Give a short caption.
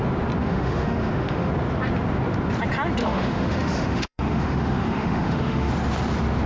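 Steady low roar of an airliner cabin in flight, from the engines and the air rushing past.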